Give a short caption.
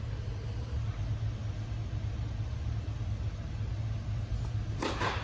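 Tennis ball struck with racquets and bouncing on an indoor hard court: sharp echoing pops in two short spells of rally, with a few brief high squeaks of shoes on the court. A steady low hum fills the air-supported dome underneath.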